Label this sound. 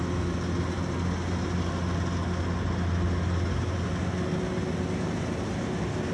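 combine harvester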